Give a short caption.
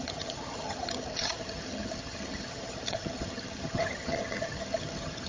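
Underwater sound picked up by a submerged camera: a steady hum under muffled water noise, broken by scattered sharp clicks and knocks.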